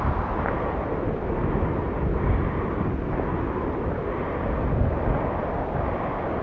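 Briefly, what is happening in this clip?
Wind buffeting the microphone outdoors, a steady gusty rush with no clear high end.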